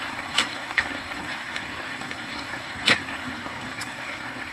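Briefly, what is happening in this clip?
Fish stewing in coconut milk in a pan over a wood fire, simmering with a steady hiss. A few sharp snaps cut through it.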